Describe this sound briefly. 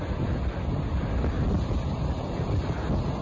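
Rough sea surf breaking and washing over rocks on a rocky shore, a loud continuous roar mixed with wind buffeting the microphone.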